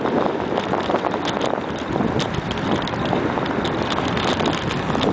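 Wind buffeting the microphone of a camera riding on a moving bicycle, with many small clicks and rattles throughout.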